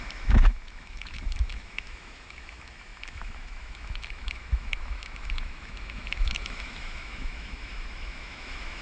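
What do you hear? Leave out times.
Wind buffeting the microphone over the hiss of breaking surf.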